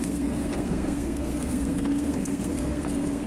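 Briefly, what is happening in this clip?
Hydraulic excavator's diesel engine running steadily under working load while the arm and bucket move, heard from the operator's cab, with a few faint clicks and scrapes from the bucket in the brush.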